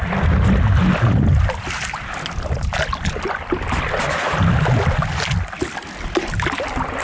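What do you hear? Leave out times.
Water lapping and splashing against a stand-up paddleboard as it is paddled, with many small drips and splashes.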